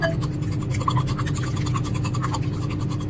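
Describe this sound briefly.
Wire whisk beating egg and oil in a bowl.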